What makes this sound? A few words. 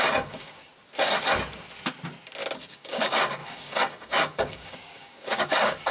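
knife whittling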